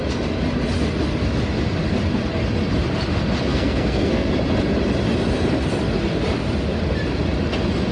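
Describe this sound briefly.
A freight train of coal hopper cars rolling past at speed, a steady rumble and rattle of wheels on the rails.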